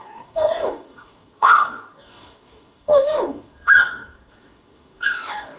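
Lhasa Apso puppy whining and yipping: three short falling whines, the first two each followed by a louder, sharp yip.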